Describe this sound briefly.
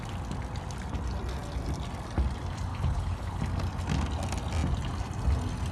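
Footsteps on a submarine's deck over a low steady rumble.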